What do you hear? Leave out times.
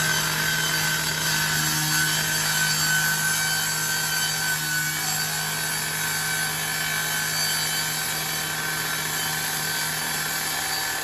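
Power saw running at high speed, cutting through corrugated metal sheet, with a steady engine note.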